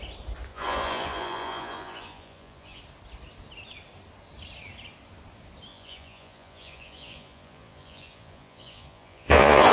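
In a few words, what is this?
pistol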